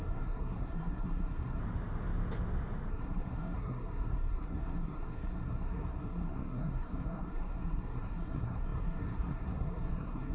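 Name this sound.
truck horn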